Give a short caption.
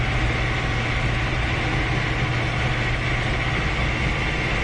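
Ursus C-360 tractor's three-cylinder diesel engine running steadily as the tractor plows snow, heard from inside the cab.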